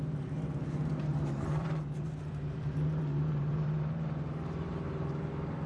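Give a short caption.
Rally car's engine running steadily, heard from inside its stripped cabin as a loud, even drone while it moves slowly in traffic.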